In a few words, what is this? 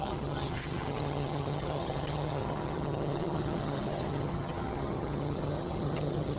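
car engine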